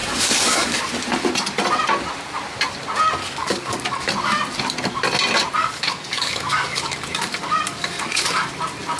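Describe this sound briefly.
Chickens clucking now and then, mixed with clinks and knocks of an aluminium steamer pot and a metal fork.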